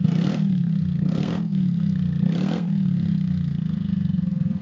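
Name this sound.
motorcycle exhaust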